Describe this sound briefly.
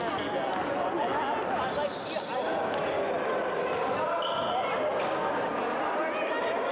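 Basketballs bouncing on a hardwood gym floor, many irregular knocks, under a steady hubbub of voices echoing in the gym.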